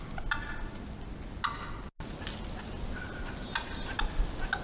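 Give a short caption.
Wild turkeys calling.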